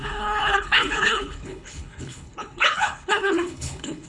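Siberian husky whining in a run of about four drawn-out calls that waver in pitch.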